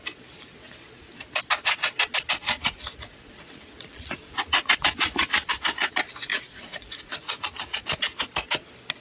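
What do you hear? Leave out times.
Paper-crafting handling sounds: paper sliding and rustling, with scattered sharp clicks.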